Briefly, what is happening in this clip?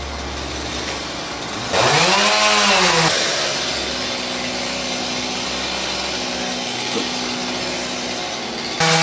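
Stihl two-stroke chainsaw idling steadily between cuts.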